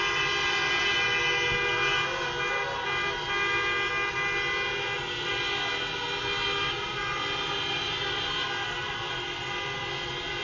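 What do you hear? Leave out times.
Many car horns honking at once in street traffic, held and overlapping throughout.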